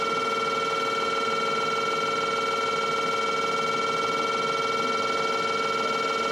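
Station departure buzzer on the platform, one steady harsh electric buzz at a constant level that cuts off abruptly near the end.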